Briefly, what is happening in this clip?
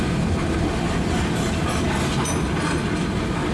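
Freight train's covered hopper cars rolling past: a steady heavy rumble of steel wheels on rail with clickety-clack over the rail joints.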